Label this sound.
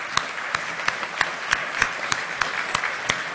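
applause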